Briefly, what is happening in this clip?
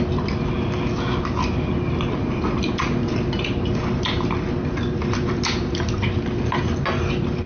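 Close-miked chewing of spicy seafood instant noodles and rice cakes, with many small wet clicks and mouth sounds, over a faint steady hum.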